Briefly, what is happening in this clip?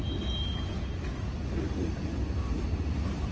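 Florida East Coast Railway freight train of open hopper cars rolling past at close range, a steady rumble of wheels on rail.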